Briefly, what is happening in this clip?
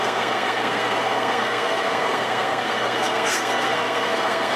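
Metal lathe running steadily, turning a hole saw that cuts a cope into steel tubing on power feed.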